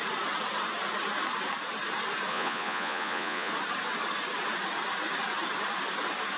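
Steady rush of falling water, an even hiss with no breaks, with a couple of faint clicks about one and a half seconds in.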